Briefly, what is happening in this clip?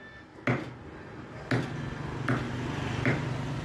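Meat cleaver chopping a country chicken into pieces on a wooden chopping block.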